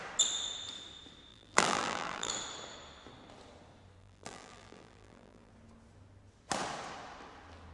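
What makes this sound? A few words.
badminton rally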